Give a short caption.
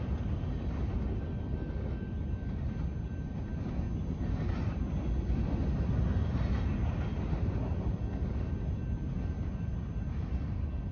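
Freight train of loaded covered hopper cars rolling past: a steady rumble of steel wheels on rail with a clickety-clack of wheels passing over rail joints.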